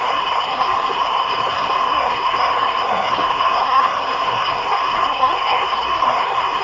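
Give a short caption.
Model AC6000 diesel locomotive running slowly along tabletop track: a steady electric motor whine over the running noise of its wheels on the rails.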